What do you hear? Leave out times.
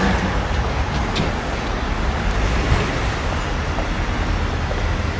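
Steady street background noise: a low traffic rumble under an even hiss, with a few faint clicks.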